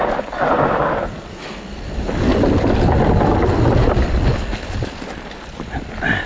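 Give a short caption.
Wind buffeting the camera microphone on a mountain-bike descent. Scattered clicks and rattles come from the bike over rough trail.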